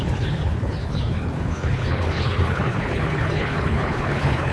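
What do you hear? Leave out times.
Town street ambience: a steady hum of road traffic.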